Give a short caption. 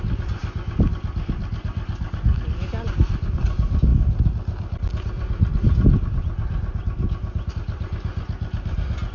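Motorcycle engine running with a steady, even beat and a few louder swells.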